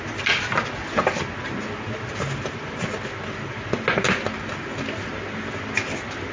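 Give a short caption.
A sheet of chalkboard label stickers and a chalk marker being handled: scattered paper crackles and light clicks and taps.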